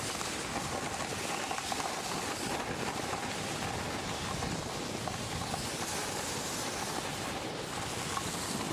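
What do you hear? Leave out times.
Snowboard edges sliding and scraping over hard-packed snow in a steady, loud rushing scrape, with wind noise on the microphone.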